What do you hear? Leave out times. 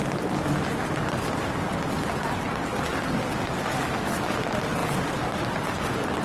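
Indistinct voices of people talking, heard over a steady outdoor background hiss with scattered light clicks.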